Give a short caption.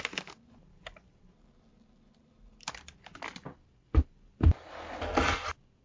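A string of short crackly, crunching and crinkling food-handling sounds separated by near silence.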